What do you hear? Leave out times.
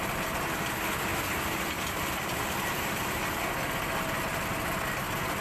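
Small engine running steadily, driving a sugarcane juice press whose rollers crush the cane stalks fed through it.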